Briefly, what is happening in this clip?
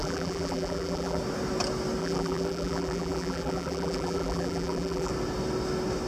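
Cabin noise of an Airbus A321neo taxiing.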